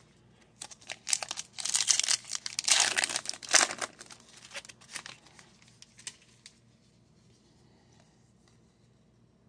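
Foil trading card pack wrapper being torn open and crinkled, in loud crackling bursts for about three seconds, then a few lighter crinkles.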